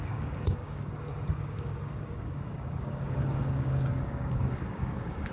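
Steady low outdoor rumble like distant road traffic, with one sharp knock about half a second in.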